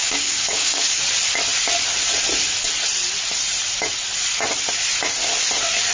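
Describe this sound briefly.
Sliced onions sizzling in hot oil in a kadai.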